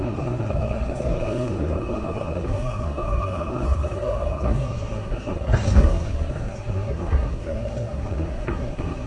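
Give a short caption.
KORAIL Line 3 electric subway train heard from inside the carriage as it slows toward its terminus: steady running rumble with a high whine that slowly falls in pitch.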